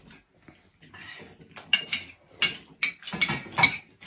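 Close-up sounds of people eating: chewing, lip smacks and sips of soup from a bowl, with light taps of a spoon on a plate. The sounds grow louder and come thicker about halfway through.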